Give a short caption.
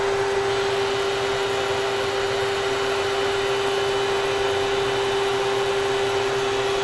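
Philco Smart Chef PCT01 induction cooktop humming with a steady mid-pitched tone under a pot of water.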